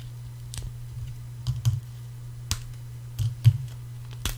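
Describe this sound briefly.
Soft, irregular clicks and crackles as fingers pick at and crumble small dry bits inside a mortar, with the pestle resting in the bowl; a steady low hum lies underneath.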